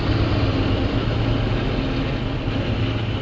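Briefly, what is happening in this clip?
Canadian Pacific tank-car freight train passing behind its diesel locomotives, a steady low engine drone under a broad rolling rail noise.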